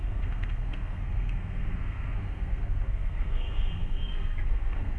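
Steady low rumble in the background, with a few faint short clicks as a knife slits small green brinjals.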